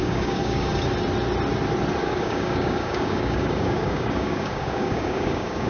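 Steady low rumble of outdoor background noise with a faint continuous hum.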